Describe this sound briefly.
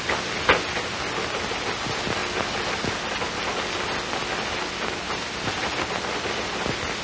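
Steady hiss of an old film soundtrack, with scattered crackles and pops.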